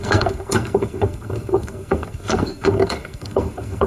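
Padded vise jaws being fitted onto a bench vise's steel jaws: a string of irregular light clicks and knocks, metal on metal.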